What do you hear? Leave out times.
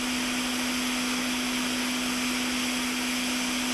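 Quick 861DW hot air rework station blowing on a corroded SMC chip to reflow its solder balls: an even hiss of air over a constant low hum, unchanging throughout.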